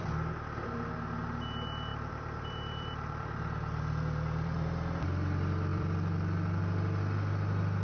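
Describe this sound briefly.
John Deere 310G backhoe loader's diesel engine running under load as it drives and pushes dirt with the front bucket, the engine note rising and falling with the throttle.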